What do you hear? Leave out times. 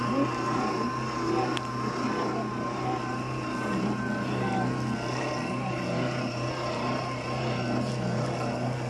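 Steady mechanical drone of a running motor, with a faint wavering whine above it.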